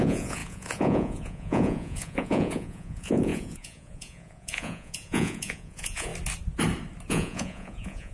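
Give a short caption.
Kitchen knife chopping a banana flower on a plastic cutting board: a long run of sharp knocks from the blade striking the board, coming in spells with a few short pauses.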